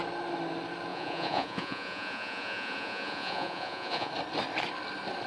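Countertop blender running steadily, grinding a crispy tortilla into a thin salsa, with a few sharp knocks.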